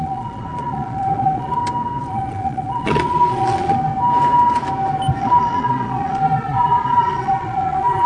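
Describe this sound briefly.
Car road and engine noise while driving, falling away as the car slows.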